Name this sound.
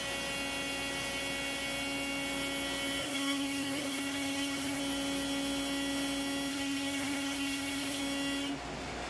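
acoustic horn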